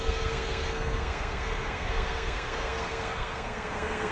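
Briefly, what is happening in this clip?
Airbus A321neo's turbofan engines running at idle as the airliner taxis slowly after landing: a steady jet whine with one constant mid-pitched tone, growing gradually louder as it comes closer.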